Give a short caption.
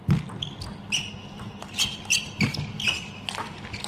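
Table tennis rally.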